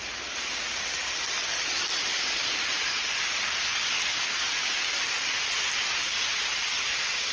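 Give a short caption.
HO scale model train, a Union Pacific SD70ACe pulling flatcars of model tanks, rolling past on the track with a steady hiss of wheels on rails.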